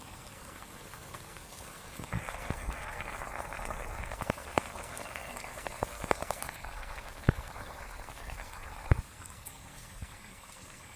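Small-fish and brinjal curry boiling hard in a black iron wok over a wood fire: dense bubbling with frequent pops. It starts about one and a half seconds in and cuts off suddenly about eight and a half seconds in.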